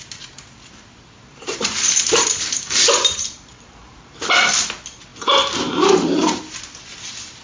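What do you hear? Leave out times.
Dachshund barking.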